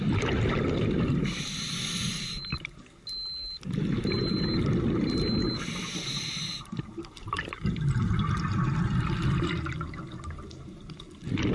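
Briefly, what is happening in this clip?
Scuba diver breathing through a regulator underwater: a short hiss on each inhale.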